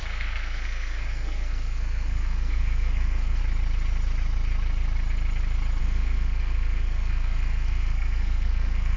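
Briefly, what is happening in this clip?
1984 Ford Tempo's four-cylinder diesel idling steadily after an overnight cold start.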